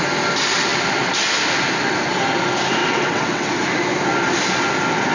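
Roll-forming mill running, steel strip feeding off a coil through rows of forming roll stands: a loud, steady industrial din with short hissing surges every second or two.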